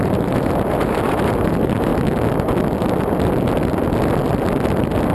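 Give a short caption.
Model A-10's twin ducted fans with wind rushing over the microphone, heard from the plane's nose: a loud, steady rush through the takeoff roll and climb.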